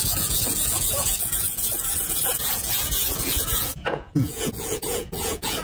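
Steel knife blade scraped in quick continuous strokes across a wet whetstone, a steady rasp. From about three and a half seconds in it becomes separate strokes of the blade on a strop, about four or five a second.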